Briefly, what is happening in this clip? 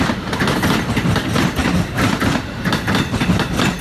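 A passing train's wheels clacking rapidly over rail joints above a heavy rumble.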